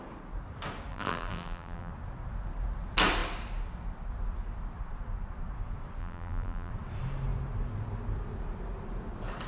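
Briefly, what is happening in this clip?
Door lock hardware being worked by hand: scattered sharp metallic clicks and knocks.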